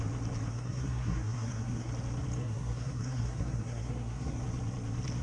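Outboard motor idling steadily with a low, even hum.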